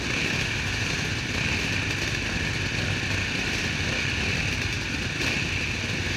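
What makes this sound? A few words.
motorcycle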